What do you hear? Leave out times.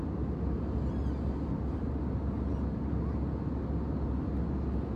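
Steady cabin noise of a jet airliner in cruise flight, engine and airflow rushing together.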